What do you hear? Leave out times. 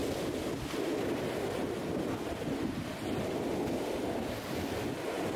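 Wind buffeting the microphone over sea surf washing on the shore.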